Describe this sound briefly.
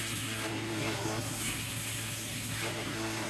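Truck-mounted extraction cleaner working through an upholstery wand: a steady low hum under the rushing hiss of suction and spray. The hiss shifts with each stroke of the wand across the chair fabric.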